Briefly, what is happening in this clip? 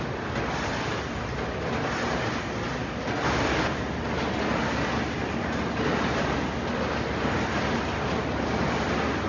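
14-head multihead weigher on a rotary packing line running, its hopper gates opening and closing and fried snack pieces clattering down through the stainless steel buckets, a run of repeated clatters over a steady machine hum.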